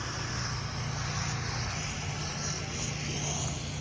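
A steady low engine hum with a faint hiss over it, unchanging throughout.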